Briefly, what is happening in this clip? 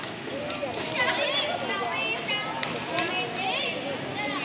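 People talking in high-pitched voices, with outdoor background noise.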